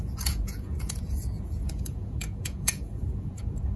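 Hard plastic toy window-frame pieces clicking and clacking against each other as they are handled and fitted together: a string of sharp, irregular clicks, the loudest about three seconds in.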